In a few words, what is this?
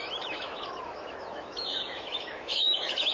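songbird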